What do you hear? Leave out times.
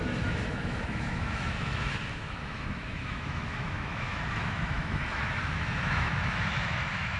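Bombardier CRJ regional jet's twin rear-mounted turbofan engines running.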